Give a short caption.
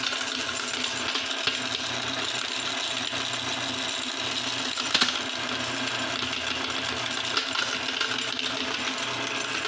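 Glass marbles being crushed in a meat grinder: a continuous dense crunching and clattering of glass against the metal auger and cutting plate, over a steady low hum.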